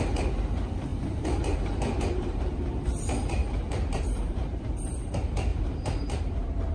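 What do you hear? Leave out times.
Electric train running along the track, loud and steady, its wheels clacking over the rail joints.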